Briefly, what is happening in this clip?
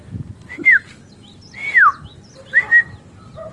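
Puppies whining and whimpering.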